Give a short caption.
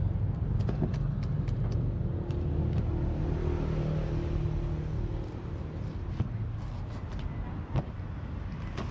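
Passing road traffic.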